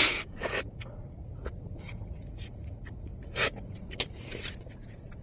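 Raw sea urchin eaten by hand: a short slurp near the start as the roe is sucked from the fingers, then scattered faint clicks and scrapes of fingers working the spiny shell.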